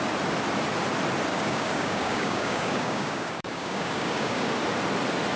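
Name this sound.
river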